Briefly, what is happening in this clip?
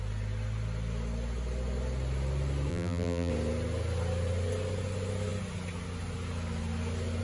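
Cummins M11 Select Plus diesel of a Freightliner FLD, heard from inside the cab, pulling away and working up through the gears of its 18-speed transmission.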